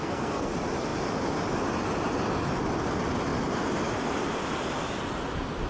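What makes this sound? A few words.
ocean surf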